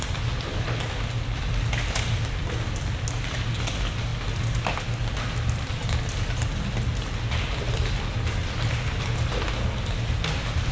berlin, friedelstraße: backyard window - the city, the country & me: backyard window
stoned tourist party people, neighbour complains about noise, raindrops hitting leaves, strange unidentified "machine" noise
the city, the country & me: july 19, 2012
99 facets of rain